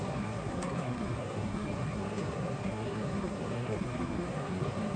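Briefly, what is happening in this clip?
Steady cabin noise inside an Embraer E190 during the taxi: the idling GE CF34 turbofans and the air-conditioning rush, with a constant high tone running through it.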